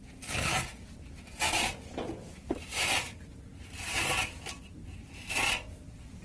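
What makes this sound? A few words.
felt seal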